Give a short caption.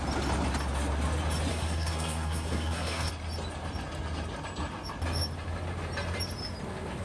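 Heavy diesel earthmoving machinery running with a deep, steady engine rumble.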